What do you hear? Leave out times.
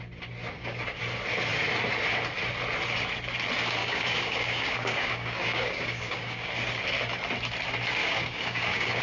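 Plastic-wrapped case of bottled water crinkling and crackling unevenly as it is lifted and lowered, the wrap and thin bottles rustling and clicking, over a steady low hum.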